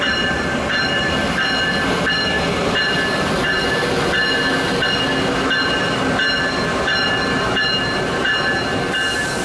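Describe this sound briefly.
Amtrak passenger train led by a Siemens ACS-64 electric locomotive approaching and passing.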